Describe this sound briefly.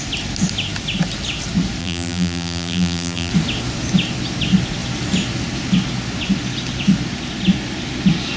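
Small square baler working.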